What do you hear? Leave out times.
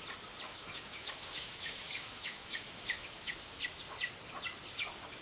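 Forest ambience: a steady high-pitched insect drone.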